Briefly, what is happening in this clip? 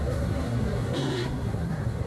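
Wirtgen W 220i cold milling machine at work, a steady heavy running noise.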